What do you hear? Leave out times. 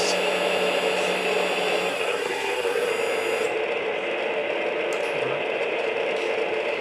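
Hydraulic pump of an RC hydraulic excavator running steadily, a constant mechanical hum.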